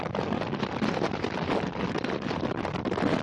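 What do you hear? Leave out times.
Steady, heavy wind rushing over the microphone of a camera mounted on a moving motorcycle at road speed, with the motorcycle's engine and tyre noise blended in underneath.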